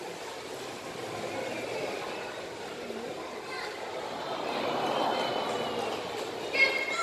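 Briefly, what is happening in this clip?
Steady murmur of a large audience in an echoing indoor hall, mixed with water moving in a sea lion pool.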